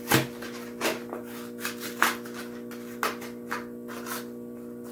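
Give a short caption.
Plastic blister packaging of a Matchbox die-cast toy truck being opened by hand: scattered clicks and crinkles with a few louder snaps, over the steady hum of a small motorized display turntable.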